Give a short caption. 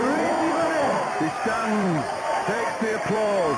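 A dart lands in the board with one sharp thud.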